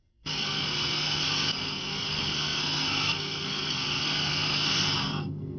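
Pure oxygen hissing steadily through an Airbus A330/A340 cockpit crew oxygen mask after its emergency pressure knob is turned: an overpressure, continuous flow. The hiss starts abruptly under half a second in and cuts off about five seconds later, leaving a low steady hum.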